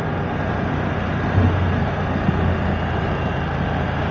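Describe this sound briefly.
BMW F900R's parallel-twin engine heard from the rider's seat with wind and road noise as the bike slows.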